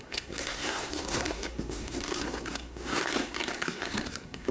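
Brown paper wrapping and tape on a cardboard box being torn and pulled off by hand: irregular crinkling and ripping, with the loudest rip a little past three seconds in.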